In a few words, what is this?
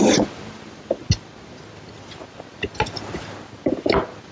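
woodworking hand tool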